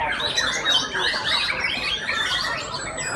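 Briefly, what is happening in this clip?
Many caged white-rumped shamas (murai batu) singing at once in a songbird contest: a dense, unbroken tangle of overlapping whistles and chirps.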